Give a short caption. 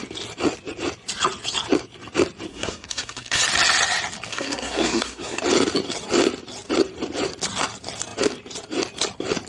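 Close-up crunching of hard shaved ice being chewed: a steady run of rapid crisp crackles.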